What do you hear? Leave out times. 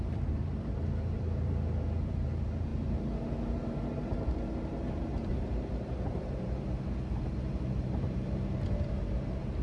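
Subaru Impreza 2.5RS's 2.5-litre flat-four engine pulling the car along a road over a steady low road rumble. The engine note rises and falls several times as the car speeds up and eases off.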